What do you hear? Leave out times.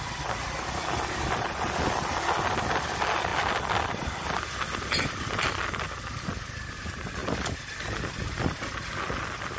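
Wind buffeting the microphone over the running of a motorbike ridden along a rough dirt road.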